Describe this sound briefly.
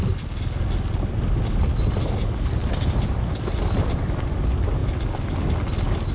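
A vehicle driving on a rough dirt track: a steady low rumble of engine and road noise, with scattered knocks and rattles from the bumps.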